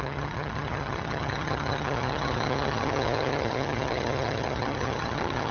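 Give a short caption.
Diesel engine of a 1993 Mack RD688S dump truck idling steadily.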